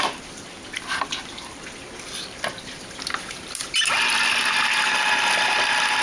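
A few light knocks of a knife and a grapefruit on a cutting board. About three and a half seconds in, an electric lever-arm citrus juicer starts with a steady hum while a grapefruit half is pressed down onto its spinning reamer, which grinds the pulp and sends the juice splashing.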